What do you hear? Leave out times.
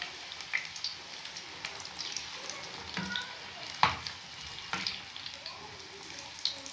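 Rolls shallow-frying in hot oil in a metal frying pan.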